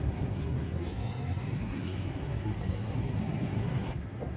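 Busy city street traffic, mostly motorbikes with a box truck among them, running past close by as a steady rumble. A few short high squeals sound over it, and the level drops about three and a half seconds in.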